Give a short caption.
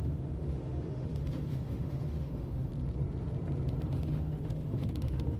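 A car driving along a city street, heard from inside: a steady low rumble of road and engine noise, with the engine note slowly rising and falling as the car changes speed.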